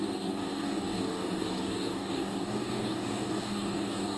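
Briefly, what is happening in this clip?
Hexacopter's electric motors and propellers whirring in flight, heard from its onboard camera: a steady multi-tone whine that wavers slightly in pitch.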